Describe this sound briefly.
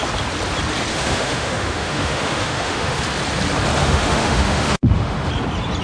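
Wind buffeting the phone's microphone over the sound of water lapping along the shore.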